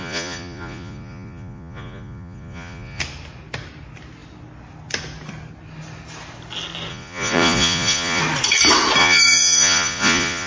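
Hand tools clinking and scraping on the top of a front shock absorber as its thread-locked top nut is worked loose, with a louder stretch of metal clatter and a ringing clang about nine seconds in.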